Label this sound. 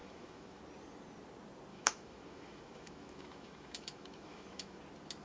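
drill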